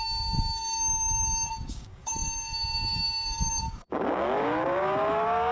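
An alarm tone sounding in two long, steady beeps of about a second and a half each, over a low rumble. About three and a half seconds in it cuts off and a siren starts winding up, its pitch rising steadily.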